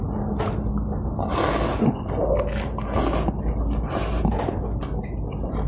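A man slurping and chewing noodles with vegetables close to the microphone, with a couple of short, louder slurps.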